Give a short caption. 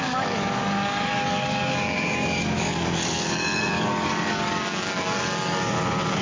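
Racing go-karts' small engines running around a dirt oval. Their engine notes rise and fall in pitch as they accelerate out of the turns and pass by.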